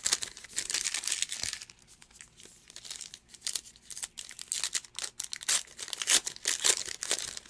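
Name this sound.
card pack wrapper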